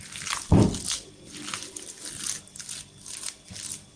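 Silicone spatula stirring a thick paste of minced salted pork fat, garlic and dill in a glass bowl: repeated wet, scraping strokes, with one louder thump about half a second in.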